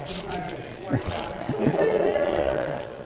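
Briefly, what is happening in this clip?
Foil wrapper crinkling as a soft block of cream cheese is peeled out of it by hand, with scattered clicks and some voice sounds in the background.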